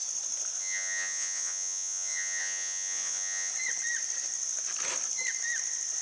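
A steady, high-pitched drone of forest insects, with a bird repeating a short two-note call about every second and a half. There is a light knock about four and a half seconds in.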